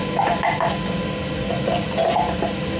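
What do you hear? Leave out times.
Sweetened condensed milk being poured from a pack into a glass bowl of Guinness punch: irregular drips and light clicks over a steady background hum.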